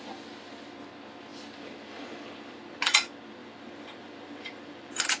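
Two short clattering knocks about two seconds apart, the second doubled, from thread spools and small parts being handled on a rod-wrapping machine's thread carriage. A steady hum of a room air conditioner runs underneath.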